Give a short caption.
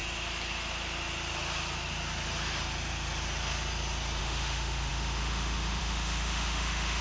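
An 8 gpm pressure washer running steadily, its engine hum under the hiss of the water spray as house wash mix is sprayed onto siding.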